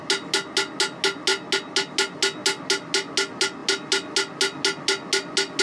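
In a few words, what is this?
hammer on anvil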